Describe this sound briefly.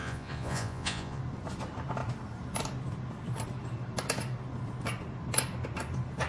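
Irregular metallic clicks and knocks from hand work on a scooter's coil-spring front shock absorber and its mounting hardware.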